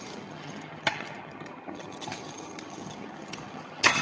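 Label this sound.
metal tapping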